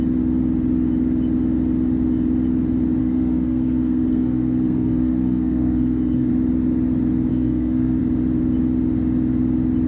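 The six-cylinder Continental IO-520 engine and propeller of a 1972 Beechcraft F33A Bonanza running steadily in cruise flight, a constant low hum heard from inside the cabin.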